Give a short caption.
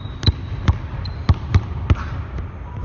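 Basketball dribbled hard on a hardwood court in rapid, uneven series of bounces, with short high sneaker squeaks on the floor between them.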